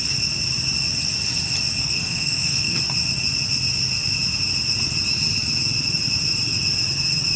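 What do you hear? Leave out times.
Insects droning in a steady, unbroken high chorus, with a few faint clicks.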